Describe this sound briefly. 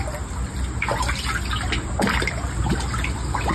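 Water dripping and trickling into a chest-freezer cold plunge tub in scattered small drips and splashes, running off a pool skimmer net lifted out of the water after stirring.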